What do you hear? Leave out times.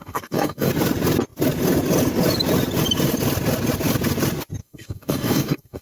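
A power saw running and cutting through a piece of wood, its motor drone broken by several sudden short gaps.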